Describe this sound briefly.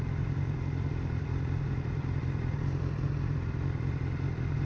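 BMW S1000R's inline-four engine idling steadily while the bike stands still.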